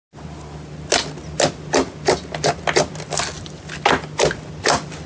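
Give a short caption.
Hands squeezing, stretching and pressing slime, giving a dense run of sharp pops and crackles.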